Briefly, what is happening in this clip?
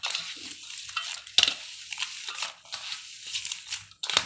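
Mashed boiled potatoes mixed with spices being kneaded and squished by hand in a steel bowl: irregular soft squishing and rustling as the hand works the mixture against the metal, with a few louder strokes.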